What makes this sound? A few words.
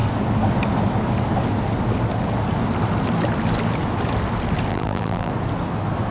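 engine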